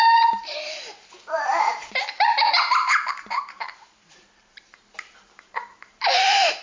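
Children laughing: a young boy laughing hard in bursts, with a baby babbling and giggling, and a quiet gap about three and a half to five and a half seconds in.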